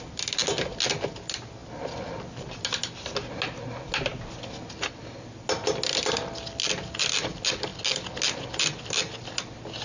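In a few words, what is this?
clicking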